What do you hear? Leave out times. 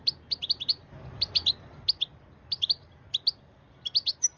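European goldfinch singing.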